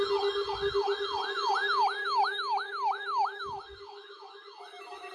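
Several weather alert radios sounding their alarms together after a Required Weekly Test broadcast: a siren tone that sweeps down over and over, about three times a second, over steady alarm tones. Near the end the sweeps fade and a steady beeping comes to the front.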